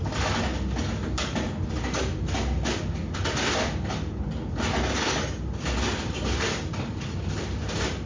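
A utensil scraping and knocking in a frying pan on the stove, in irregular short strokes, loudest about three and a half and four and a half seconds in.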